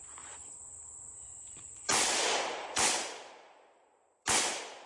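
Three shots from a 5.7×28mm pistol. The second comes under a second after the first and the third about a second and a half later, and each trails off in an echo.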